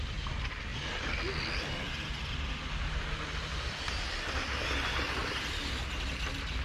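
Electric 1/10-scale Tamiya M-chassis RC cars running on an asphalt track, a high whine of motors and tyres that swells from about half a second in, is loudest past the middle, then eases off.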